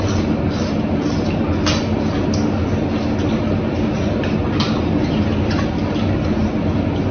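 Small eating sounds at a table: scattered faint clicks and soft squishes of hands and utensils on plates and of chewing, over a steady low hum.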